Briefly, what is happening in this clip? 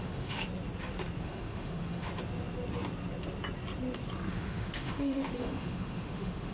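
Insects chirping steadily in a fast, pulsed high trill, with a thin steady high whine. Scattered sharp clicks and taps from cutting garlic and tomatoes on a curved floor-mounted blade.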